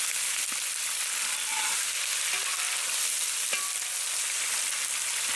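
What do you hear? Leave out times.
Goat meat pieces and potatoes sizzling and frying in a wide metal pan, stirred with a spatula that scrapes across the pan.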